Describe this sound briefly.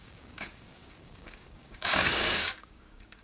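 A cordless drill-driver spins in about seven short bursts, each with a quick rising whine, as it backs screws out of a flatscreen TV's sheet-metal frame. Quieter handling noise fills the gaps between the bursts.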